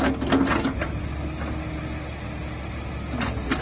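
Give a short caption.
Truck-mounted Bradco 509 backhoe digging, its engine running steadily to drive the hydraulics.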